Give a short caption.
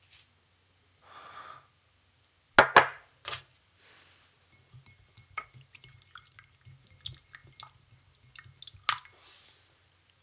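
Small spatula stirring hot water in a glass measuring cup: a run of light clinks against the glass, with a few sharper knocks of glass and utensil.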